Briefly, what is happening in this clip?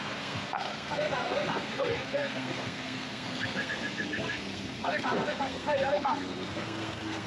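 A boat on its trailer being hauled up a launch ramp out of the water: a steady low engine hum, with water running off the hull and trailer.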